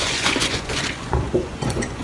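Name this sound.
paper napkin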